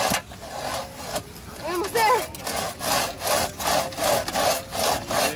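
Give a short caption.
Two-man crosscut saw cutting through a log.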